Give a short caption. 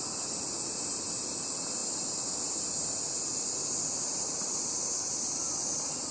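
Steady, high-pitched chorus of insects singing without a break, the loudest sound throughout.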